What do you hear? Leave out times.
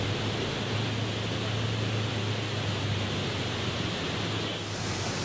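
Waterfall in heavy, rain-swollen flow: a loud, steady rush of falling water that shifts abruptly in tone several times.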